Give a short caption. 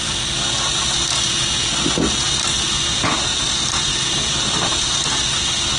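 LEGO Technic gear-and-crank mechanism driven by a LEGO electric motor.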